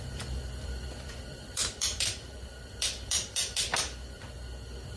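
Sharp clicking taps of a screwdriver against a small-engine carburetor body while working a jet loose: three quick clicks a little under two seconds in, then five more about a second later.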